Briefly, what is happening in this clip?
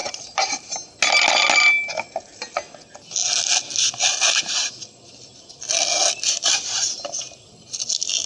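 Cleaver chopping and slicing lemongrass stalks on a wooden cutting board, in several bursts of quick strokes.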